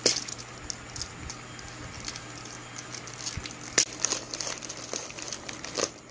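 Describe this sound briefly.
Plastic courier mailer and clear plastic wrapping being handled and opened, crinkling and rustling with many sharp clicks, and scissors cutting the mailer.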